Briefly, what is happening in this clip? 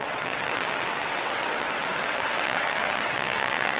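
Airbus A350's Rolls-Royce Trent XWB turbofans running with a steady, even jet rush.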